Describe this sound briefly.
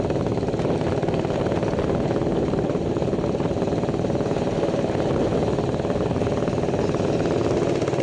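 Minibike's small single-cylinder four-stroke engine running steadily at cruising speed while riding.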